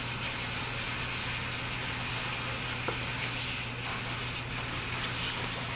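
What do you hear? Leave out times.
Steady low mechanical hum, like a running fan, over room hiss.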